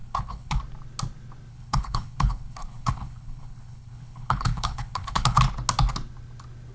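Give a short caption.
Typing on a computer keyboard: irregular bursts of keystrokes with short pauses between them, over a low steady hum.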